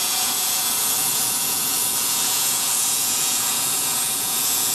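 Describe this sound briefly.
ESAB Cutmaster 70+ air plasma cutter cutting through thick metal plate.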